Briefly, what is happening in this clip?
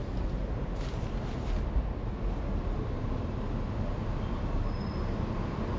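City street traffic with a bus running close by: a steady low engine rumble.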